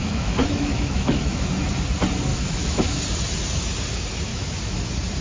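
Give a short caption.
Railway passenger coaches rolling past close by: a steady rumble with sharp clicks, often in pairs, as the wheels cross rail joints.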